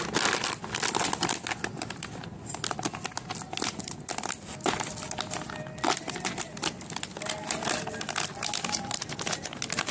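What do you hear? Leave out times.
Plastic packaging of a DOMS Champions Kit stationery pouch crinkling and crackling as hands handle it and tear it open, a dense run of sharp crackles.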